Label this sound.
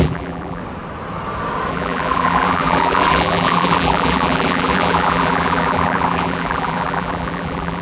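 car horn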